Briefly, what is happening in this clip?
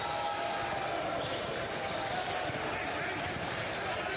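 Basketball game sounds in a gym: balls bouncing on the hardwood court among a steady hubbub of players' and spectators' voices.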